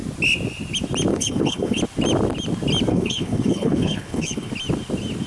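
A bird calling over and over: short, sharp, high calls several times a second, beginning about half a second in with a longer call, over a lower background of field noise.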